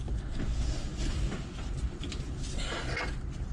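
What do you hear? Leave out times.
Scattered clicks, knocks and rubbing of metal parts and tools as a stud is worked into place during the Rolls-Royce Phantom I clutch install.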